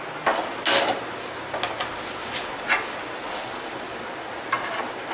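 A few scattered clicks and knocks, the loudest one about half a second in, as a black clay cooking pot is handled and set down on the grate of a lit gas stove burner.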